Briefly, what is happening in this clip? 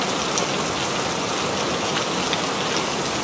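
Steady rain falling: an even, mostly high hiss with scattered small drop ticks.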